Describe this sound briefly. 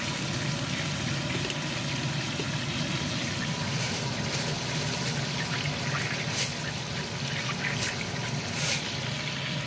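Marinated steak frying in oil in a nonstick pan.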